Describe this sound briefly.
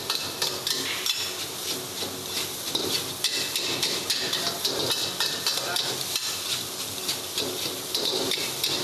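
Steel ladle and wok spatula clattering and scraping rapidly against a carbon-steel wok while stir-frying rice, in quick, continuous strikes over a steady hiss.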